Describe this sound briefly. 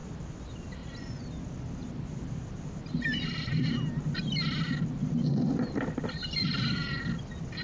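Gulls calling overhead.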